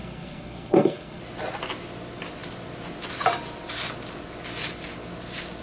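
Tableware noise while food is served: one sharp knock a little over half a second in, then a metal ladle clinking and scraping in a glass baking dish.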